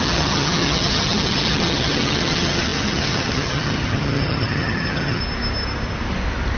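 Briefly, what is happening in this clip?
Steady street traffic noise, with wind rumbling on the microphone.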